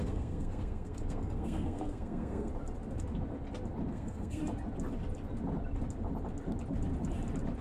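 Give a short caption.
Cabin sound of a Hino RK diesel coach on the move: road and engine noise with scattered knocks and rattles.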